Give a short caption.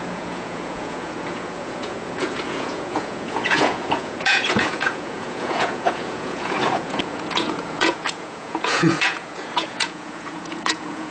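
A hand masher pounding cut strawberries and white peaches in a glass jar: irregular knocks and squishes, with sharper taps where it strikes the glass.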